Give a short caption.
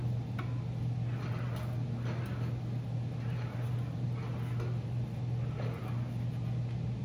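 Sheet-metal fender panel being rolled back and forth through an English wheel, heard as faint, irregular rolling and scraping of the metal. A steady low hum runs underneath and is the loudest sound.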